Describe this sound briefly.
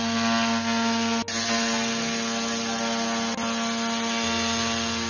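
Handheld fiber laser cleaning head running in cleaning mode, ablating rust off a steel plate.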